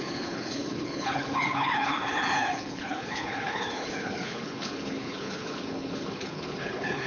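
A rooster crows once, about a second in, for about a second and a half. Underneath runs a steady low hum with scattered light clicks.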